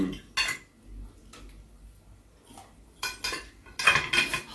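Knives and forks clinking and scraping on ceramic plates while food is cut and eaten: a single click early, then quiet, then clusters of clinks from about three seconds in that are busiest near the end.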